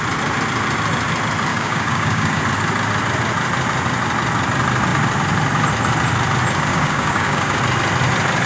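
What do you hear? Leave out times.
Light truck's engine running at low speed as the truck creeps closer, growing gradually louder.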